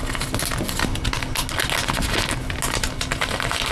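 Paper placeholder slips being slid into and pulled from the clear plastic pocket pages of a photocard binder: irregular crinkling and rustling of plastic sleeves and paper, with small sharp clicks.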